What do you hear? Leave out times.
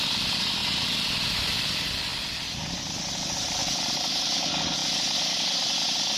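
Engine-driven table circular saw ripping a coconut log into boards: a high, hissing cutting sound over the steady running of the engine.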